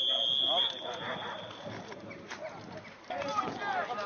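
Referee's whistle blown in one long, steady blast of about a second, signalling the kick-off of the second half. Then players shout across the pitch.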